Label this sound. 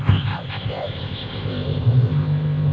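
dump truck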